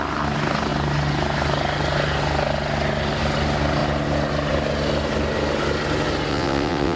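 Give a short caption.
Air-ambulance helicopter lifting off and flying away, its engines and rotor running loud and steady.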